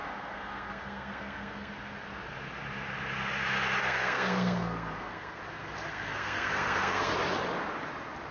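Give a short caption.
Road traffic passing close by: cars and a truck driving past one after another, each swelling and fading.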